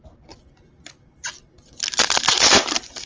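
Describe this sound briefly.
A few light clicks of trading cards being handled.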